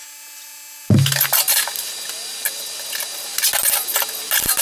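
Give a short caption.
A faint steady hum.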